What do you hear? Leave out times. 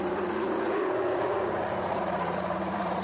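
Four-head automatic stone calibrating machine running: its head motors hum steadily under a rough grinding noise as stone slabs pass beneath the abrasive heads.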